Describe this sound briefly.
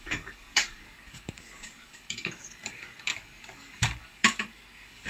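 Handling noise from a handheld camera being moved: irregular clicks and taps.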